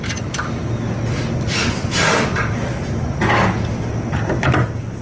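Hand-handling of tools and screws: scattered light clicks and taps, with three short scraping swishes in the middle, over a steady low hum.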